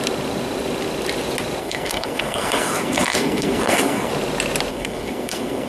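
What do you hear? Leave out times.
Domestic cat eating dry kibble from a metal bowl.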